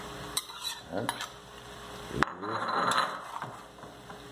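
A long metal spoon knocking and scraping against a bowl and an aluminium pot as diced tomatoes are scraped into the pot. A few sharp clinks, the loudest about halfway through.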